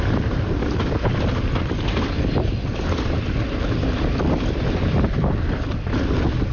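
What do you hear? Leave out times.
Mountain bike ridden over rock: heavy wind noise on the microphone with frequent knocks and rattles.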